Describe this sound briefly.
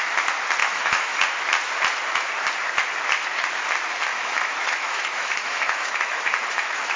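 Audience applauding steadily, a dense wash of clapping with single nearby claps standing out sharply.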